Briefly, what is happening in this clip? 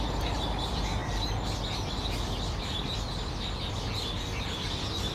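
Woodland birds chirping: a dense run of short, high calls over a low, steady rumble.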